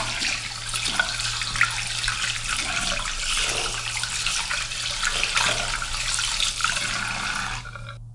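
Bathroom tap running into a washbasin, the stream splashing unevenly, then shut off abruptly near the end.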